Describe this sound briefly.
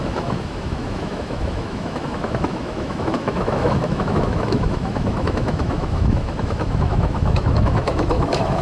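Steady roar of a waterfall's falling water, a dense rushing noise with a deep rumble that rises and falls.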